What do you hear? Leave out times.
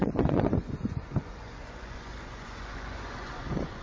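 Road and engine noise of a moving car heard from inside.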